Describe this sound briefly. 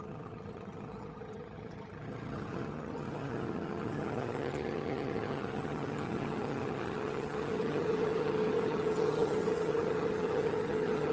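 Swaraj 963 FE tractor's diesel engine running steadily while it pulls a reversible mouldboard plough.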